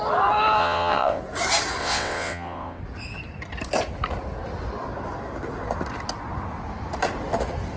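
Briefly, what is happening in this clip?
Skateboards on concrete: wheels rolling, with several sharp pops and clacks of boards snapping and landing.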